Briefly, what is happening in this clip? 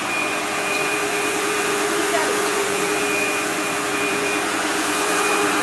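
SEBO XP10 upright vacuum cleaner running over a carpet mat, its motor giving a steady high whine over a rushing noise.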